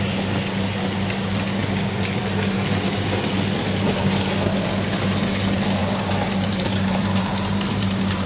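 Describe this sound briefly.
OO gauge model Titfield Thunderbolt locomotive running on its track: a steady motor hum with a low buzz, and faint light clicks as the wheels run over the rail joints and points.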